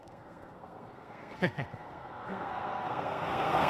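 A road vehicle approaching along the highway, its tyre and engine noise swelling steadily and loudest near the end as it passes close by.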